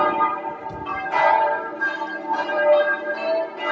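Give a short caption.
Church bells ringing.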